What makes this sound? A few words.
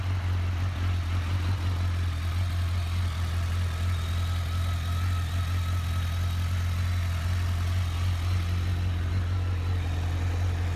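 motorcycle engine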